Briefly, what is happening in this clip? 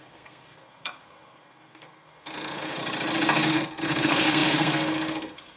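Wood lathe spinning an alligator juniper blank while a gouge cuts it: a steady motor hum under the harsh hiss of the tool shaving wood in long passes. The cutting stops and starts several times, with short bursts between quieter stretches.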